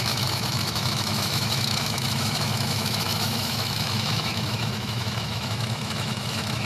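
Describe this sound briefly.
Top Fuel dragsters' supercharged nitromethane V8 engines.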